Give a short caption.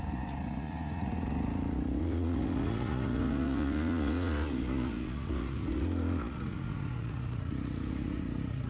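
Enduro dirt bike engine running hard off-road, the revs rising and falling again and again with the throttle.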